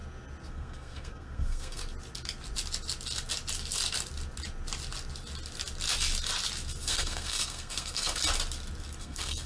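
Foil wrapper of a trading-card pack being torn open and crinkled by hand, starting about one and a half seconds in as a run of crackling rips, with the loudest tears near the middle and toward the end.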